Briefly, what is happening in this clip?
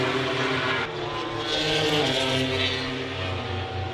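MotoGP racing motorcycles at speed, their four-cylinder engines sweeping up and down in pitch as they pass and shift gears, over a steady low drone.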